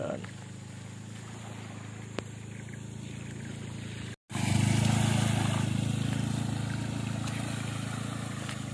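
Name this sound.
motorcycle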